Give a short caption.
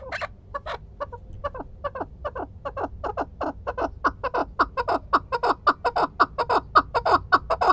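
Chukar partridge giving its rally call: a long run of rapid, evenly repeated clucking notes that builds to a loud steady series.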